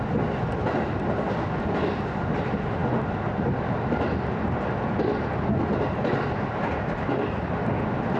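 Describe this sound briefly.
JR 205 series electric train heard from inside the carriage while running at speed: a steady rolling rumble with wheels clicking over the rail joints.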